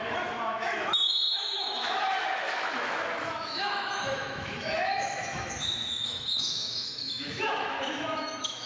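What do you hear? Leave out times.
Live sound of an indoor basketball game: a basketball bouncing on the hardwood floor and sneakers squeaking as players move, echoing in a large gymnasium, under players' voices.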